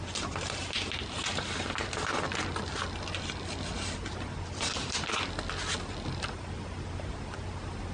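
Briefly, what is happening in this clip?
Photocards and plastic binder sleeves being handled: scattered crinkles, rustles and light clicks in a few short bursts, with quiet spells between.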